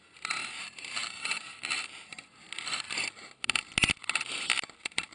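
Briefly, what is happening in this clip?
Ground fountain fireworks spraying sparks: a loud hiss with dense crackling, the level flaring and dipping constantly.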